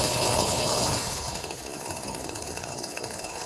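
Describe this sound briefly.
Maruyama BT230L string trimmer's small two-stroke engine idling.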